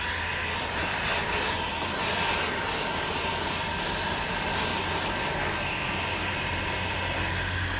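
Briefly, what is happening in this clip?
Electric heat gun blowing steadily with a low hum while it softens polyethylene plastic for a welded repair.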